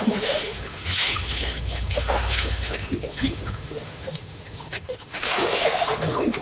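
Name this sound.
waves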